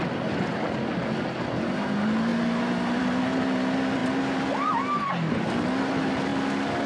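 Side-by-side off-road buggy engine running hard on a dirt track, its steady drone holding, dropping briefly about five seconds in, then returning. A constant rushing noise runs underneath, and a short high rise-and-fall whine comes near the five-second mark.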